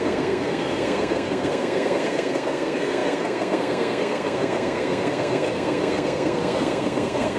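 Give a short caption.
Freight train's boxcars and tank cars rolling past close by: a steady, loud rumble of steel wheels on the rails.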